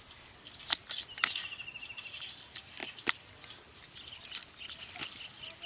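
Scattered sharp taps and clicks as small fish are worked loose from a cast net's mesh and dropped on grass, with a rapid high chirping trill in the background around one and a half seconds in and more faintly later.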